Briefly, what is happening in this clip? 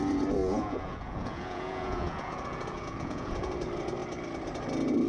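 Dirt bike engine heard up close from the riding position, its pitch climbing and falling again and again as the throttle is worked, with several sudden drops in pitch.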